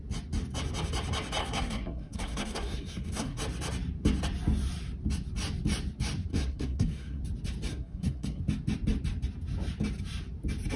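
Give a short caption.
Copic marker nib stroking across drawing paper in quick, short, scratchy strokes, with brief pauses between runs of strokes.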